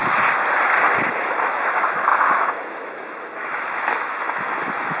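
Skis sliding and scraping over packed snow, a steady rushing hiss mixed with wind on the microphone, easing off a little about halfway through.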